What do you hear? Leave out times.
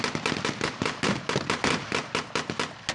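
Many rifles firing blanks in a reenacted WWII firefight.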